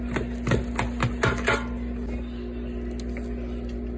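A knife cutting through baked beef ribs on aluminium foil in a baking pan, giving a quick run of sharp clicks in the first two seconds and a few more later, over a steady hum.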